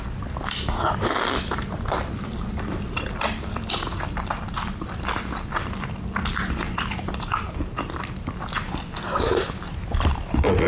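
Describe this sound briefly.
Close-miked eating sounds: biting and chewing bakso meatballs, with scattered clicks of metal chopsticks and spoon against the bowl.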